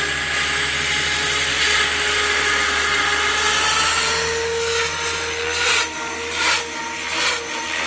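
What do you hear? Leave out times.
Goblin 700 RC helicopter with a three-blade main rotor spooling up.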